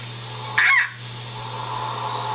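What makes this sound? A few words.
television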